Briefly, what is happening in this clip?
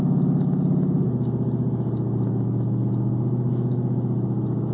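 Pickup truck engine heard from inside the cab: idling with a steady low pulse.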